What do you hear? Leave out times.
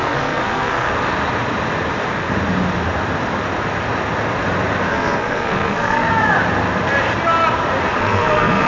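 Steady road traffic noise, a continuous rushing from passing vehicles.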